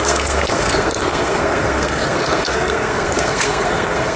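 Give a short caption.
River water lapping and trickling steadily at the bank, with a few faint light clicks over it.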